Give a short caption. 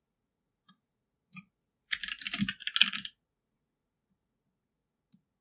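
Typing on a computer keyboard in short bursts.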